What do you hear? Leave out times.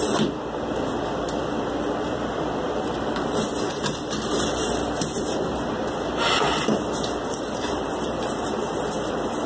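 Cardboard work at a desk: a small hand tool cutting and scraping thin cardboard strips, with light taps, scrapes and rustles of the card.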